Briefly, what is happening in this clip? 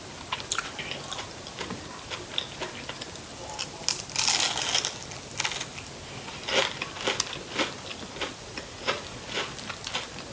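Chewing and crunching on a fried onion ring: a steady run of small crisp crunches and mouth clicks.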